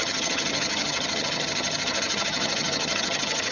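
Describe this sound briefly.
Fiber laser marking machine engraving a copper PCB board: a steady high hiss with a fast, even pulsing as the beam scans line by line.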